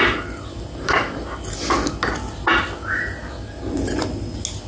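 Metal spoon and wooden chopsticks knocking and scraping against a ceramic rice bowl: four sharp clinks in the first three seconds, the first the loudest, then a few fainter taps.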